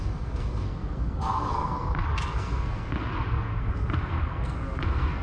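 Tennis ball bounced repeatedly on a racket's strings: a series of short sharp taps, roughly one a second, with a steady low rumble underneath. A brief high tone sounds about one and a half seconds in.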